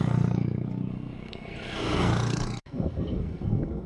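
Engine of a vehicle passing close by, rising sharply at the start, fading, then surging again about two seconds in before cutting off suddenly; a rougher, lower rumble of road noise follows.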